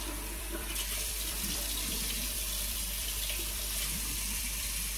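Kitchen tap running steadily into a jug, topping up dissolved jelly with water; the stream's hiss grows a little stronger about a second in.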